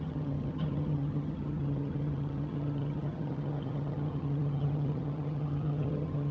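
Steady low machine hum, an even pitched drone that holds without change and has no speech over it.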